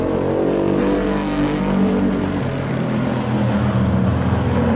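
Several pickup race-truck engines running hard together as the pack laps the track, their overlapping engine notes sliding up and down in pitch.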